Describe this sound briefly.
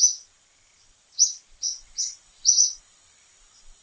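A bird chirping over and over.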